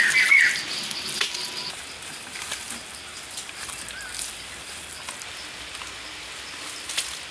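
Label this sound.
bird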